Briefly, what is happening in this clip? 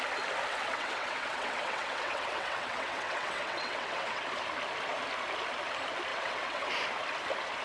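Small shallow brook running over stones, a steady rippling flow of water.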